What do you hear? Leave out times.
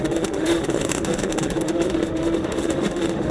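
Steady wind and tyre noise from a mountain bike rolling along, heard through an action camera riding with it, with a hum underneath.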